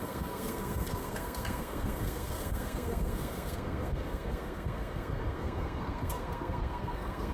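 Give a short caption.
Steady low rumbling background noise with a thin steady whine running through it, and a few short sharp clinks of stainless-steel plates and a serving spoon as biryani is served.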